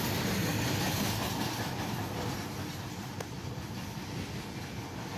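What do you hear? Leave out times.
Freight train of covered boxcar wagons rolling past at speed: steady rumble and clatter of wheels over the rail joints, with a few brief high-pitched wheel squeals.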